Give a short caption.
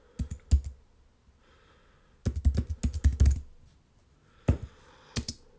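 Computer keyboard typing: three quick runs of keystrokes separated by short pauses.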